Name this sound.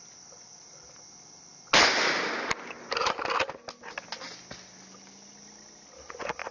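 gunshot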